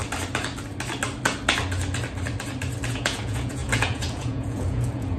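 Tarot cards being shuffled by hand: a loose run of light, irregular clicks and snaps as the cards slap against each other.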